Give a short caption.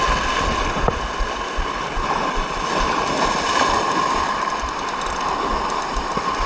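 Seawater rushing and gurgling steadily along a rocky shore.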